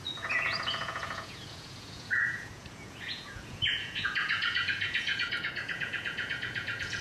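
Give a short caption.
Several woodland birds calling in turn over faint forest background.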